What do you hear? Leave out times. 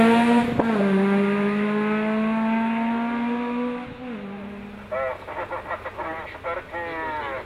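Hatchback race car's engine held at high revs as it climbs a hill-climb course.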